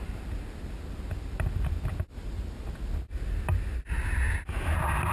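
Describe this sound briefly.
Longboard wheels rolling on asphalt.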